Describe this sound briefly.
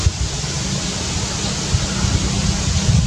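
Wind buffeting the microphone: a steady low rumble with an even hiss over it.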